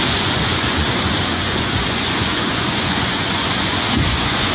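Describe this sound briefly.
Steady rush of whitewater rapids heard from a boat running through them.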